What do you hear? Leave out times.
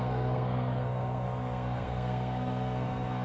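A work vehicle's engine running at a constant speed as it rolls slowly along the roadside verge: a steady, loud hum made of many even tones that holds unchanged throughout.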